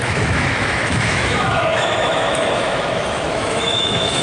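Busy table-tennis hall: a steady murmur of voices, with a few light clicks of ping-pong balls bouncing.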